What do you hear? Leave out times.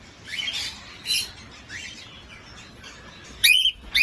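A flock of cockatiels chirping and calling.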